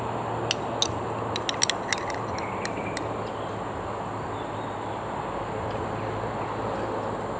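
Metal spoon clinking against a small glass bowl several times as it scoops grilled corn kernels, a cluster of sharp clinks over about two and a half seconds. Steady background noise runs underneath.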